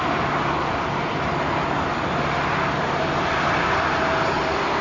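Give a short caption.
Steady engine noise of an aircraft tug towing an Airbus A340-600 on the apron, mixed with general airport engine noise.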